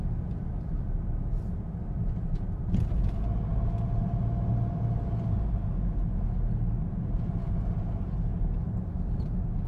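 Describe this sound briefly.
Steady low rumble of a car driving along a street, heard from inside the car: engine and tyre noise, with a faint hum that comes and goes and a couple of light knocks.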